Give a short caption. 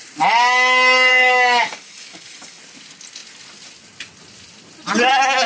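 Sheep bleating: four calls.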